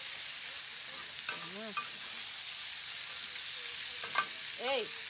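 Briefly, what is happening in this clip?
Oil sizzling steadily as dried anchovies, shallots, chillies and tomato are stir-fried in a small cast-iron wok, with a metal spatula now and then scraping and clicking against the pan.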